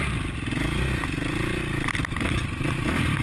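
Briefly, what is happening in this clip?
KTM 450 dirt bike's single-cylinder four-stroke engine, revving up and easing off again and again as the bike is ridden over a rough dirt track.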